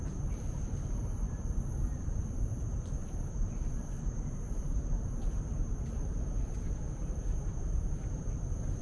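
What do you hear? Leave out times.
Outdoor ambience: a steady high-pitched drone of insects over a low, constant rumble of background noise, with a few faint ticks.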